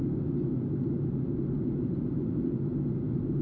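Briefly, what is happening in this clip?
Steady cabin noise of a jet airliner in flight, heard from inside the cabin: the engines and the air rushing past the fuselage make an even, low drone.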